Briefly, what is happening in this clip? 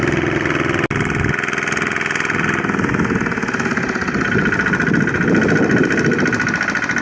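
Kubota ZT155 single-cylinder diesel engine on a two-wheel walking tractor running steadily under load as it pulls a loaded trailer through mud.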